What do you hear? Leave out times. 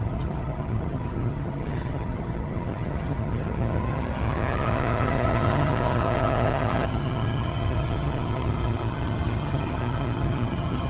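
Electric rail vehicles running in three short takes. First a Translohr rubber-tyred guided tram moves off.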